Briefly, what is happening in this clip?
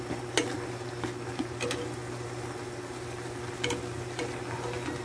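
A small pot of noodle broth with vegetables boiling on a gas stove, bubbling steadily, with scattered light knocks of a plastic spoon against the pot as the instant noodle block is stirred and pressed down.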